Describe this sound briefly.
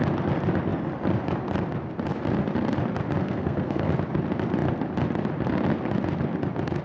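New Year fireworks display going off in a dense, unbroken barrage of many rapid bangs and crackles at a steady loud level.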